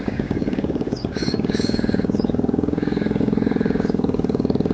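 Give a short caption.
A motor runs with a steady, even drone throughout.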